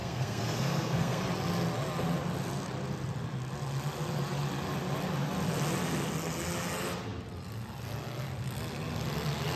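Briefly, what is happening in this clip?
Compact demolition-derby cars' engines running and revving hard, the pitch rising and falling as drivers floor it.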